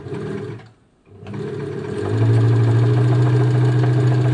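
Elna Lotus sewing machine stitching a wide zigzag through denim. It runs briefly, stops for a moment about a second in, then starts again and picks up speed to a steady fast run with a low motor hum. It has a slight rumble that the owner thinks might be a worn motor pulley.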